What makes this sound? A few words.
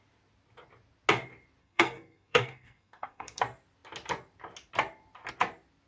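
amplifier buttons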